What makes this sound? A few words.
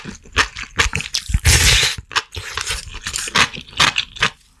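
eating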